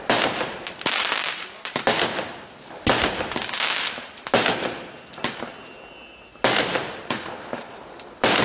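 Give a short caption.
A 25-shot, 0.8-inch consumer firework cake firing its shots in quick succession.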